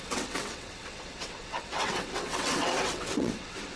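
White foam incubator lid being lowered and fitted onto the base, with light scraping and rustling as it is handled, then one sharp knock a little past three seconds in as it seats.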